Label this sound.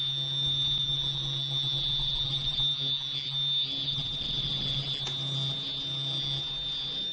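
machine buzzer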